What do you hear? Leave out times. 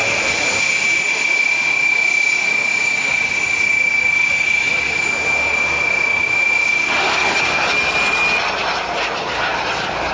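Small jet aircraft passing in flight.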